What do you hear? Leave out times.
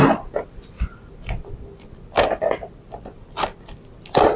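Plastic shrink-wrap being cut and peeled off a small cardboard box: a string of short, scratchy crinkles and rustles.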